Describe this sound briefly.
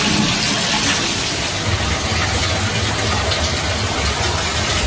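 Bathtub tap running steadily, water gushing into a filling tub.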